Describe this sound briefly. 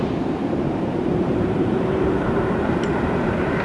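Street traffic on a busy city boulevard: cars and other vehicles passing with a steady hum of engines and tyres, the sound changing abruptly a few times as the shots change.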